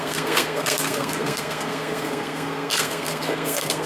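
Trading cards and foil card-pack wrappers being handled on a tabletop: a few short clicks and rustles, the sharpest near the start and about three seconds in, over a faint steady hum.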